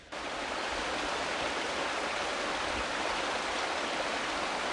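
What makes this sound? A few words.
creek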